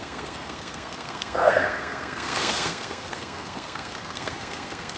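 Steady rain falling on a woodland shelter, heard from inside its thick leaf-insulated walls. A brief louder sound about one and a half seconds in and a short hiss about a second later stand out over it.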